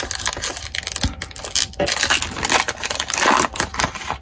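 Baseball card pack wrapper being torn open and crinkled by hand, in a run of crackling rustles with the loudest rip about three and a half seconds in.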